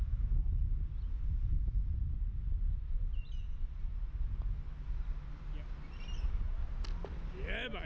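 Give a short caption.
Steady low wind rumble on the microphone, with faint bird chirps now and then.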